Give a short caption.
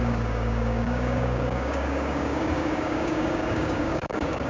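A heavy excavator's diesel engine runs steadily.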